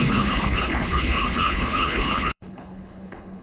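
A steady, evenly pulsing chorus of animal calls that cuts off abruptly a little under two and a half seconds in. After the cut there is low-level room sound with a faint steady hum.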